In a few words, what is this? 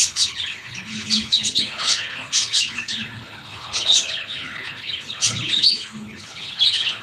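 bird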